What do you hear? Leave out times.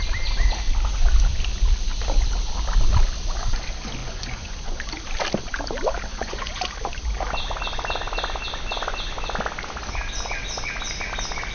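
Kayak paddle strokes splashing and dripping in slow creek water.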